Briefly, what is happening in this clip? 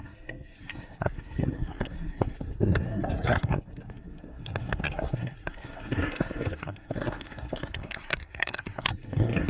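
Underwater sound heard through an action camera's housing: churning, bubbling water from breaking surf, swelling and easing in surges, with scattered sharp clicks and knocks.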